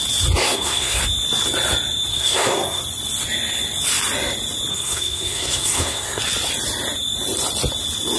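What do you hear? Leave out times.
A hiker pants heavily while climbing a steep grassy forest trail, his footsteps thudding and brushing through the undergrowth at irregular intervals. A steady high-pitched insect drone sounds underneath.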